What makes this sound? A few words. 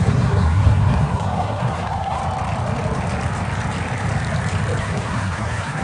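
hall ambience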